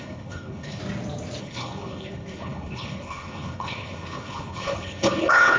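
Water splashing and dripping, with scattered small knocks and one louder splash or clatter about five and a half seconds in.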